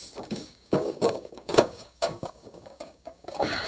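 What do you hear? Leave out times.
Cardboard trading-card boxes being handled: scattered light knocks, taps and rubbing scrapes as the inner box is lifted out and its lid opened.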